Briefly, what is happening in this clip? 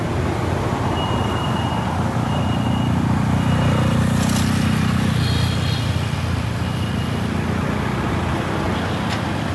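City street traffic of motorbikes and cars passing close by.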